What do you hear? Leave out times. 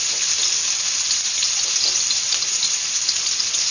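Finely cut onion sizzling in hot oil in a wok, being lightly fried: a steady hiss with fine crackles.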